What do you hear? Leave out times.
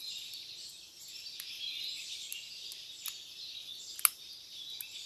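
Forest ambience: a steady high chorus of insects.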